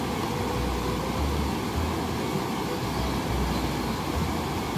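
Steady rushing of water, with an uneven low rumble underneath.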